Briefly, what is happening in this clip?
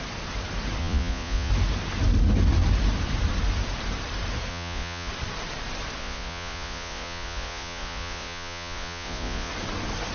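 Steady heavy rain with rumbles of thunder.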